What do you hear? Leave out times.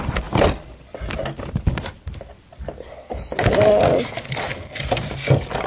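A boxed DVD set being handled and opened: scattered sharp clicks and taps with some crinkling of packaging.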